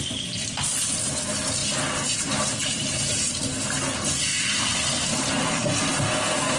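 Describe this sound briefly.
Kitchen faucet running into the sink while hands are rinsed under the stream, splashing.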